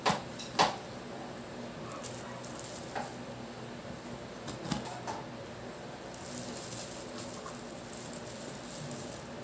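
Kitchen knife cutting calamansi in half on a wooden cutting board: two sharp knocks of the blade on the board about half a second apart near the start, then a few fainter taps.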